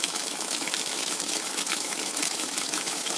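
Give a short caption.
Steady rain falling: a soft, even hiss scattered with many small ticks of drops.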